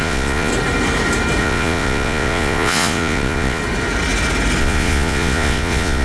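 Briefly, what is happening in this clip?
Freight train rolling slowly through a grade crossing, its railcar wheels clanking and now and then squealing, while the crossing signal bells ring steadily.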